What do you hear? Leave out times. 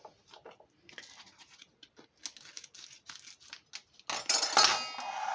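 Kitchen-counter handling: a plastic food packet rustling with small clicks.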